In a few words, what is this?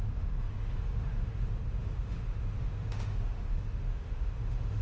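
train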